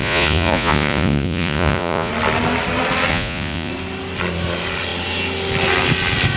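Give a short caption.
GAUI Hurricane 550 electric RC helicopter flying aerobatics: a steady rotor buzz with a high motor and gear whine. The pitch and loudness rise and fall as it manoeuvres.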